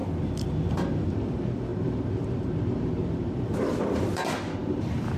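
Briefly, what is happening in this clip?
Steady hum of a commercial kitchen.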